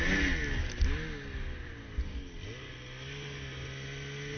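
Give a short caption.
Ski-Doo MXZ TNT 850 snowmobile's two-stroke twin engine revving up and easing off in three long surges, with a rushing hiss as it runs through deep snow.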